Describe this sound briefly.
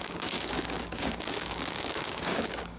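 Clear plastic parts bags crinkling and rustling as a hand handles and presses them.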